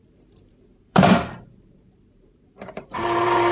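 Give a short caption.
Bean-to-cup coffee machine starting a brew.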